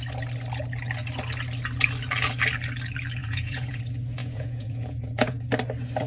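Drink poured from foil pouches into plastic cups packed with ice: liquid trickling over the ice with a light crackling. A few sharp clicks near the end.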